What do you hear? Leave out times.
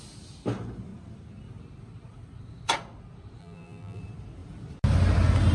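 Hand hammer striking the steel chassis frame of a Tata 2518 truck, sharp metallic blows that ring briefly.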